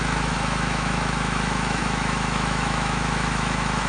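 Predator 212cc single-cylinder four-stroke engine running steadily on an alternator test stand, with no electrical load on it yet.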